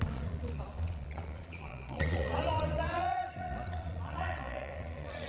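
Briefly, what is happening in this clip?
Basketball bouncing on a hardwood gym floor during play, with voices calling out on the court, all in a reverberant sports hall.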